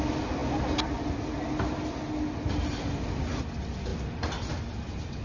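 Steady low machinery rumble of a commercial kitchen, with a hum that fades out about halfway and a few sharp clicks and clatters.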